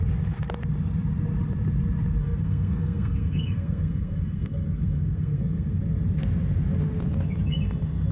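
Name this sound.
rumble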